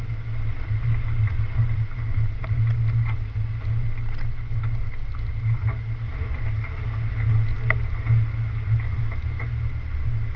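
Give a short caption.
Low, wavering rumble of a 4x4 driving along a rough dirt track, picked up by a camera mounted on its bonnet. Scattered short knocks come from the bumpy ground.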